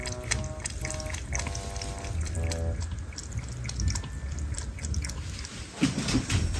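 A cat lapping water from a ceramic bowl: a quick run of soft wet clicks. A light tune of short notes plays over the first half, and louder low thumps come in near the end.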